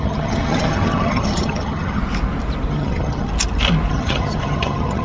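Steady low rumble of a parked car running, heard from inside the cabin, with a few light clicks about three and a half seconds in.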